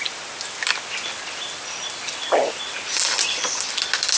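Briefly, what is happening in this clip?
Eating sounds of steamed prawns eaten by hand: irregular crackles and clicks of prawn shells being peeled, and wet chewing, over a steady forest hiss with short high bird chirps.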